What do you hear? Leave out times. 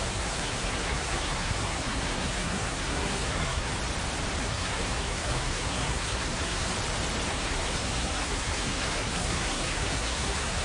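Steady rain, an even unbroken hiss with no single drops or thunder standing out.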